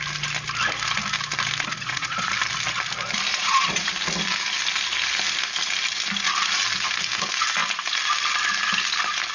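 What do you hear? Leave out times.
Rice-paper-wrapped rice cake and sausage skewers and boiled eggs sizzling in olive oil in a nonstick frying pan, with light taps of a spatula as they are turned.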